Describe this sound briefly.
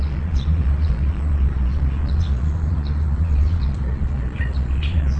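Songbirds chirping in clusters of short, high tweets, over a steady low rumble.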